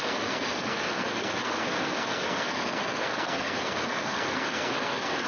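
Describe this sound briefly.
Small mountain stream splashing down a short rocky cascade, a steady rush of water, with a steady high-pitched hiss on top.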